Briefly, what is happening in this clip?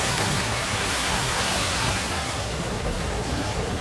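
Sea water rushing and churning alongside a moving ship, mixed with wind buffeting the microphone: a loud, steady rushing noise with no distinct tones.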